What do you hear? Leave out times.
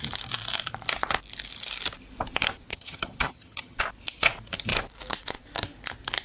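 Paper-craft sounds close to the microphone: scissors cutting through card.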